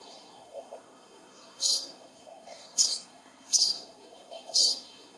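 Small birds chirping close by: a run of five sharp, loud chirps about once a second from about one and a half seconds in, over softer low warbling calls.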